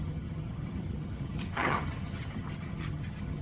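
A label sticker peeled off its paper backing sheet: one short papery rasp about one and a half seconds in and a small click near the end, over a steady low hum.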